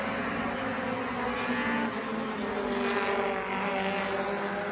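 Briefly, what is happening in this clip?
A field of Stadium Stock race cars passing close by, several engines running at once with overlapping, shifting engine notes.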